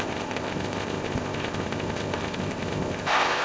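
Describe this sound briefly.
Steady rain.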